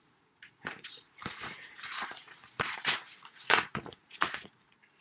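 Handling noises: a series of irregular short knocks and rustles as a small box is handled close to the microphone.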